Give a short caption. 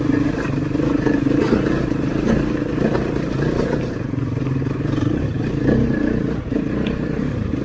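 KTM trail motorcycle engine running under way, heard from the bike itself.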